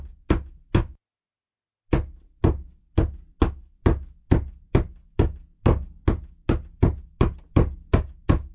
Sound effects > Other
Banging against wall - hitting
Sounds of banging against wall surfaces. We're seeking contributors!
Banging, hitting, NSFW, pounding, WALL